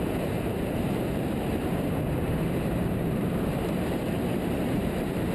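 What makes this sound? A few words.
wind noise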